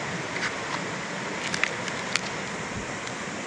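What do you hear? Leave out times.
Shallow stream water flowing: a steady rush.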